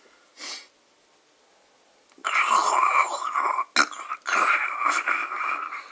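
A person's breathy, whispery voice sounds with no clear words: one short burst near the start, then a longer run from about halfway through.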